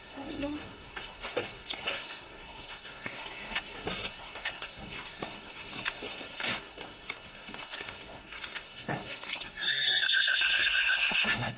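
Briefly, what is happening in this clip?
A horse's hooves stepping in an irregular string of sharp clicks.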